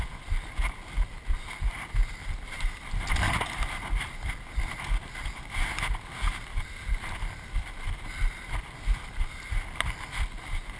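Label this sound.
footsteps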